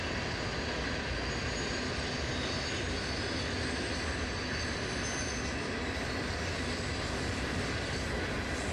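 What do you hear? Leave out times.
Freight train cars rolling past on steel rails: a steady, loud rolling noise with high-pitched wheel squeal held throughout.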